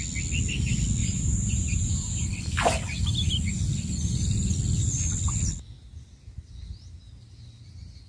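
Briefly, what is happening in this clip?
Birds chirping and singing over a steady low outdoor rumble and a thin high whine.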